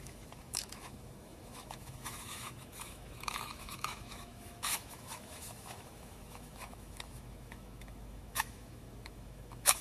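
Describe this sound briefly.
Small clicks and scrapes of a tobacco pipe being handled.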